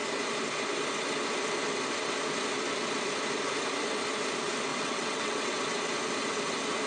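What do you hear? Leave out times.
A steady engine-like drone that does not change, with no separate tool clicks standing out.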